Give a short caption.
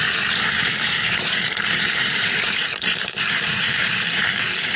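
Standing rainwater draining off a flooded rooftop floor: a steady rush of water, with a few brief knocks.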